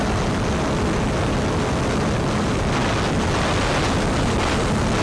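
Steady wind rush over the microphone of a camera riding on the wing of a flying electric RC Cessna 150, with a faint hum from its motor and propeller underneath.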